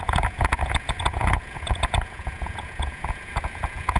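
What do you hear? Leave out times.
Racing go-kart engine running hard, heard from a camera mounted on the kart, mixed with heavy wind buffeting on the microphone.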